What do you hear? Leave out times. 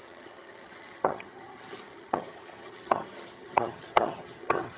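A stylus pen tapping and scraping on an interactive whiteboard as numbers and letters are written stroke by stroke.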